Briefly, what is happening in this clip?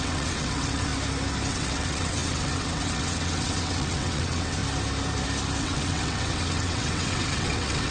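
Small engine of a slope monorail running steadily as the car travels along its rail, with a constant low drone and no change in speed.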